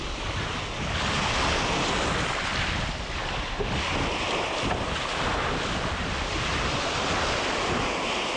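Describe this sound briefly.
Ocean surf breaking and washing up the sand.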